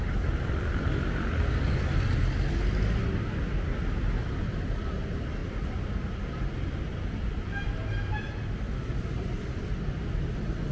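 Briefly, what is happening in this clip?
Steady city street traffic: motor vehicle engines running with a continuous low rumble, and a few short horn sounds over it.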